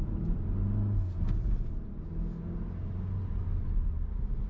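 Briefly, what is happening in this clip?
Mitsubishi ASX II's 1.3-litre four-cylinder petrol engine driving at low city speeds, heard from inside the cabin over road rumble, its note rising and falling as the car pulls away and changes gear.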